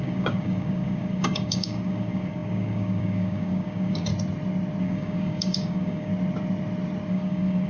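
A handful of short, sharp clicks on a computer keyboard in small groups, a single one, then pairs and a quick run of three, over a steady low hum.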